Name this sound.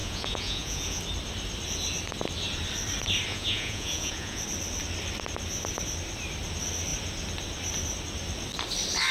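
insects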